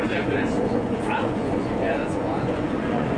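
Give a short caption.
Cabin of a 1954 Canadian Car-Brill T48A electric trolley bus under way: steady running noise of the moving coach with a low hum, heard through open windows, under passengers' chatter.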